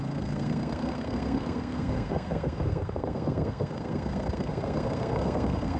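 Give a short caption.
Motorcycle engine running while riding, its pitch rising and falling as it speeds up and slows, over wind and road noise.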